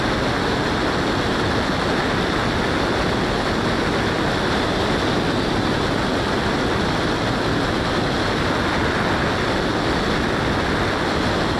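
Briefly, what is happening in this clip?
Loud, steady rush of wind and motor noise picked up by an FPV aircraft's onboard camera.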